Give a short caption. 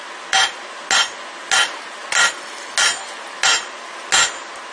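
Hand hammer striking a steel punch held in red-hot steel on an anvil, punching the eye of a cross peen hammer head.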